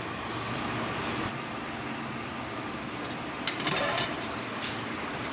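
An aluminium lid lifted off a cooking pot: a short cluster of metallic clinks and scrapes a little past halfway through, over a steady background hiss.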